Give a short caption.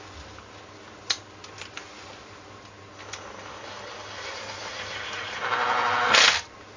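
A few light clicks of small screws and parts being handled.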